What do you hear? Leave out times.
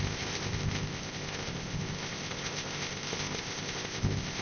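Rain hitting a car's windshield and roof, heard from inside the moving car over the steady low rumble of the drive. A few sharper thumps stand out.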